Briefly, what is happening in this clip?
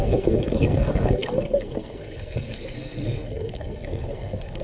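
A scuba diver's regulator breathing underwater.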